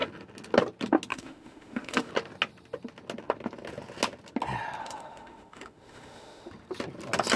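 Irregular sharp plastic clicks and rattles as Bakugan toy balls are pried out of their plastic packaging, with a short scrape a little past halfway and a quick cluster of clicks near the end.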